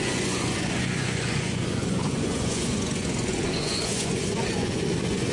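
A small engine running steadily at idle, low-pitched with a fast, even pulse.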